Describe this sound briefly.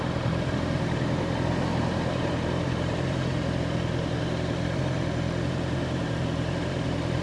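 A Honda CBR650R's inline-four engine running, heard from the bike.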